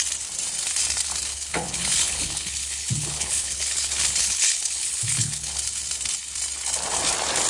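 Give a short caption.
Meat sizzling in a wire grill basket on top of a small wood-burning tent stove: a steady hiss, with a few soft thumps.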